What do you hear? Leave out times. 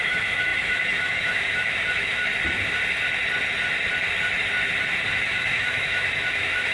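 Model trains running on a layout: a steady whirring hiss of small locomotive motors and wheels rolling on the rails.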